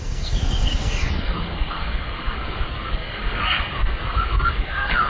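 Birds calling: a run of short whistled notes that rise and fall, starting about one and a half seconds in, over a steady low rumble of wind on the microphone.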